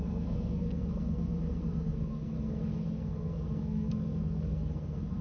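2007 Jeep Grand Cherokee's 4.7 V8 idling steadily, heard from inside the cabin. It is on its fast idle after starting, a little over 1,000 rpm and easing down, running steady now that the throttle position sensor has been replaced.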